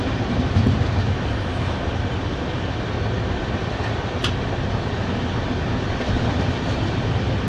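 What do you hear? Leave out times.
12985 Double Decker Express running along the track: a steady noise of wheels on rails and coach running gear.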